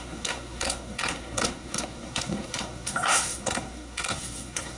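Thermomix TM5 selector dial being turned step by step, clicking about two to three times a second as the cooking time is dialled up toward 20 minutes.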